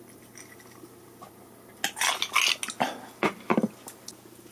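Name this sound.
ice cubes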